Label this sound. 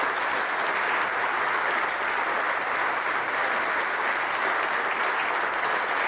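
applause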